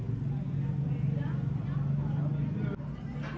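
A steady, loud low drone, such as a running engine, under background chatter; it cuts off suddenly about two and a half seconds in.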